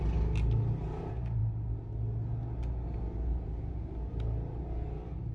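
A steady low rumble, like a vehicle engine running close by, with a few faint, sharp clicks of a small screwdriver turning screws into a plastic toy house.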